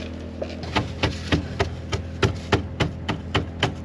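Quick, evenly spaced hammer taps, about three to four a second, starting about a second in. Under them runs the steady hum of a small portable generator charging the boat's batteries.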